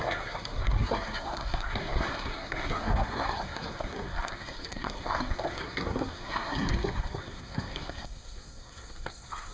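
Kayak paddle strokes: irregular splashing and dripping water with light knocks, easing off near the end.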